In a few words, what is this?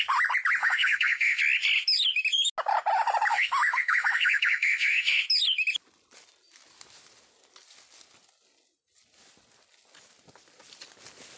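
bird wings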